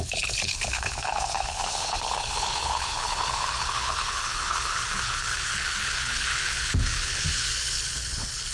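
Carbonated soda fizzing. A crackle of sharp clicks comes at the start, then a steady hiss whose tone rises slowly over several seconds. A single low thump comes about six and a half seconds in.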